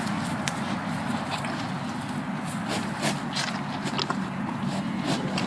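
Calves mouthing at an orange held out by hand and shuffling their hooves on dry grass, heard as scattered light clicks and rustles over a steady outdoor hiss.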